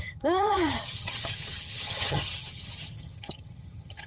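Packaging crinkling as it is crushed in the hands, with a low thump about two seconds in. A short rising-then-falling hum of voice comes just before the crinkling starts.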